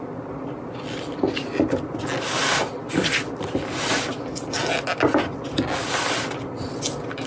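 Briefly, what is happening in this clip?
Gloved fingers rubbing coloured cocoa butter around the inside of a clear plastic chocolate mold's cavities: a run of short swishing rubs.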